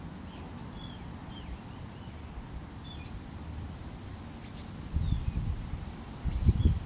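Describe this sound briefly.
Small birds chirping and twittering all through, many short rising and falling chirps.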